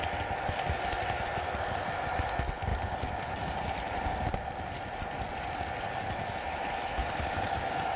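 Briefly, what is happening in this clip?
Model train running along its track, heard from a camera riding on the train: a steady motor whine over a rumble of wheels on the rails, with many small clicks.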